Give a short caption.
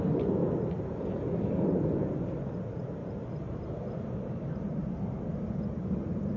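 Rumble of F-16 fighter jet engines passing out of sight.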